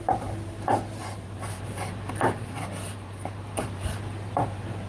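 Kitchen knife slicing a tomato on a wooden cutting board, the blade knocking sharply against the board several times at an uneven pace.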